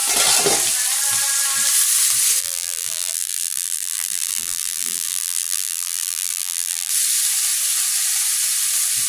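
Whole shrimp frying in a pan with garlic and onion, sizzling steadily, while a spatula stirs and scrapes them around with occasional knocks against the pan.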